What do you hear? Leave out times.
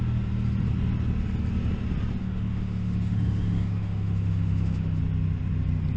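Motorcycle engine running under way on the road, its pitch rising and falling several times as the throttle and revs change.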